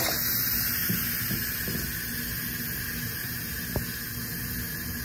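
Instant Pot pressure cooker's steam release valve flipped open, venting leftover steam in a sudden loud hiss that slowly fades: the release of remaining pressure after the eggs have rested five minutes on natural release.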